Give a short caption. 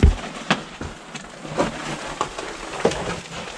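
Footsteps crunching and scuffing on loose rock and gravel, irregular.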